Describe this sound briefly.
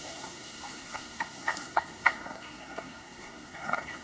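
Wild turkeys calling: irregular runs of short, pitched yelping and clucking notes, scattered all through, some in quick series.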